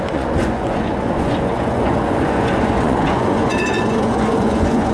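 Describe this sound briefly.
Vintage electric tram passing close by on street rails, its wheels and motor rumbling amid steady city traffic noise.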